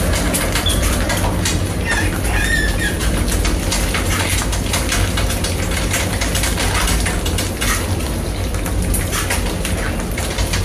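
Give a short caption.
Many mice scurrying over a wire-mesh cage trap and the tiled floor around it, their claws making a continuous patter of small clicks and scratches, with a few faint squeaks.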